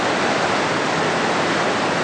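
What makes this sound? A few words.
river rapids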